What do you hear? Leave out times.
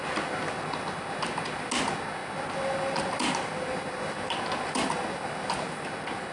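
Slow, irregular key clicks on a computer keyboard.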